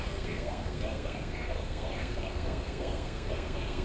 綠屋小鑽, 桃米里 - In the small restaurant
In the small restaurant, Traffic Sound
Nantou County, Puli Township, 桃米巷68號, 10 June 2015, 19:28